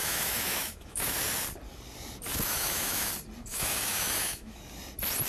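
Mouth-blown atomizer sprayer hissing in a series of short, forceful blasts, one per breath. There are about six puffs, each half a second to a second long, with brief pauses between them.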